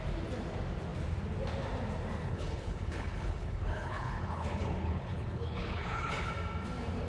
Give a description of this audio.
In the underground passage, the railway tracks, Zoom H4n XY+Rode NT4